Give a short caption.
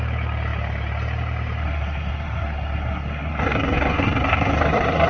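Diesel engine of an Iseki 6500 farm tractor running steadily under load while pulling a disc plough through orchard soil.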